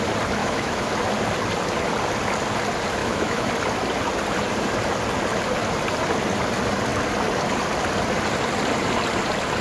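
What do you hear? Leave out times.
Small stream spilling in a narrow cascade over rocks into a shallow pool: a steady, even rush of splashing water.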